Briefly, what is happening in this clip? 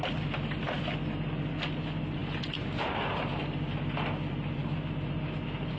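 A boat's engine running steadily with a constant drone, while crabs being handled at a stainless steel sorting tray make occasional sharp knocks and clatters.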